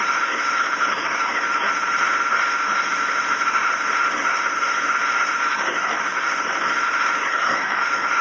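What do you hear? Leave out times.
Homemade wooden electric spinning wheel running as it spins sheep's wool into yarn: a steady whine from the motor and the fast-turning flyer and bobbin.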